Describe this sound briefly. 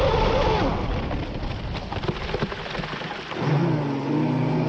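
RC boat's motor heard from the bow over rushing water and hull noise, its whine rising and falling in pitch as the throttle changes.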